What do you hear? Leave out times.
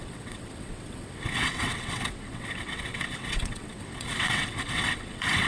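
Handling noises from a freshly landed largemouth bass being gripped and held up in a small boat.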